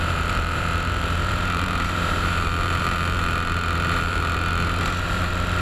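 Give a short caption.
HobbyZone Champ micro RC plane's electric motor and propeller running steadily in flight, heard close up from a camera mounted on the plane: a loud, high whine that wavers slightly, over a low drone.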